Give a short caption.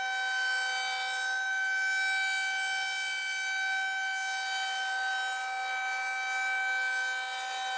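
Federal Signal 2001-130AC single-tone rotating siren sounding a loud, steady tone at full speed as its horn turns.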